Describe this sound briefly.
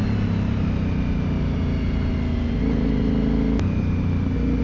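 Onboard sound of an Aprilia Dorsoduro 750's V-twin engine under way, the engine note rising under throttle and falling back several times.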